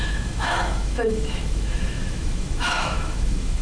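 A young woman's breathing: two audible breaths, one about half a second in and one near three seconds in, with a single spoken word between them, in a dramatic pause.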